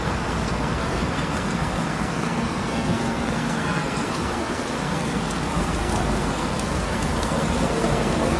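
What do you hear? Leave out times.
City street noise heard from a moving bicycle: steady traffic and wind rumble.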